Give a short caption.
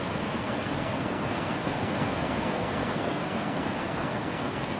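Sea surf washing against shoreline rocks.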